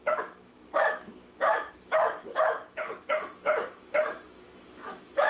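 An American bulldog giving a run of short, breathy barks close to the microphone, about two a second, with a brief pause a little past the middle.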